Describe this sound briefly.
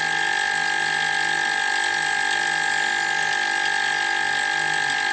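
Refrigerator compressor running steadily with a quiet, even hum and whine, pumping up its air tank close to the 90 psi cut-off.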